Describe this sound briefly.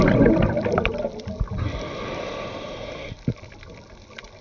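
Scuba diver's exhaled breath bubbling out of a regulator underwater, heard from the camera.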